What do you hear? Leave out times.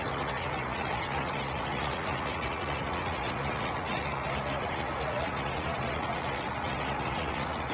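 A steady engine hum runs throughout, with indistinct voices and chatter over it.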